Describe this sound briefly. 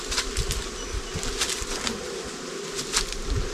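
A swarm of stinging insects buzzing in a steady hum, with scattered sharp clicks and rustles over it.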